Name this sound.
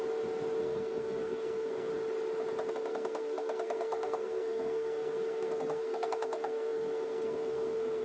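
hum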